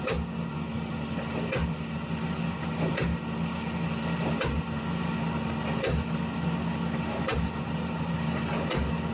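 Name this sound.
pile driver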